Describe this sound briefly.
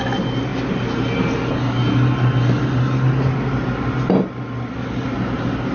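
Almond milk being strained by hand: liquid trickles and drips from a squeezed cloth bag into a glass measuring cup.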